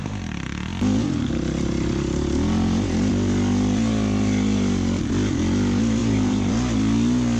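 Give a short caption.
Dirt bike engine being ridden hard, its pitch rising and falling repeatedly as the rider works the throttle.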